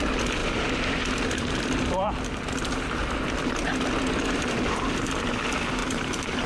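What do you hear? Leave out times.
Mountain bike descending a dirt forest singletrack.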